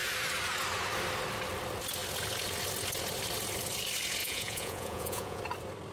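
Breaded chicken pieces sizzling in hot oil in a frying pan, with a few light clicks of a fork against the pan, the sizzle slowly getting quieter. A falling swish fades out in the first second.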